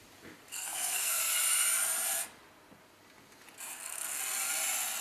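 Small electric tipping motor of a Siku Control radio-controlled Krampe tipper trailer, fitted with the mechanism of a two-way tipper, whining as it raises the body to dump completely. It runs twice, about two seconds each, with a short pause between.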